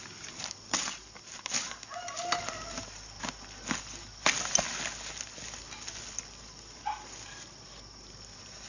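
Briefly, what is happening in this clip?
Repeated sharp clicks, snaps and knocks.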